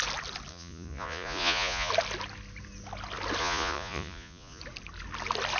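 Water sloshing and splashing in repeated strokes, about one every second or so, as something moves through shallow floodwater.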